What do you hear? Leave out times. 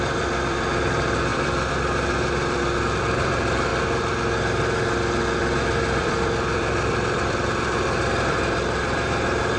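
Electric winch running steadily under load as it winds in its line and hauls an aluminum boat up the loading ramp, a steady whine.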